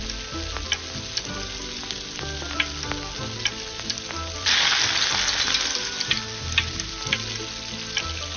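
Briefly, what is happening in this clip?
Turmeric-marinated fish pieces deep-frying in hot oil in a miniature steel pot, a steady sizzle that swells each time a new piece goes in. Sharp clicks of the metal tongs and spatula against the pot as the pieces are turned.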